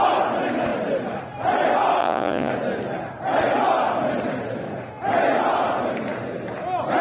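A crowd of protesting workers chanting slogans in Persian in unison, a new loud phrase starting about every two seconds, five in all.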